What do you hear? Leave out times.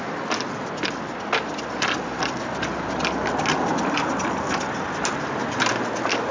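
Small hard wheels of a Razor kick scooter rolling over a concrete sidewalk.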